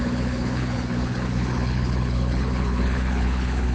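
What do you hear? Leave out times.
Diesel engine of heavy earthmoving machinery running steadily at an even pitch, its note shifting slightly a few times.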